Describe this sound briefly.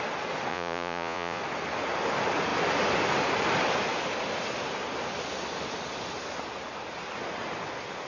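Small waves washing up over a sandy beach among rocks.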